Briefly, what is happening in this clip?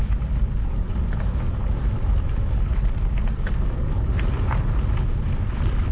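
Steady low rumble of wind buffeting the microphone, with scattered light clicks and rattles.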